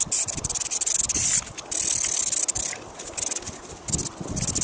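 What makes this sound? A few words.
spray can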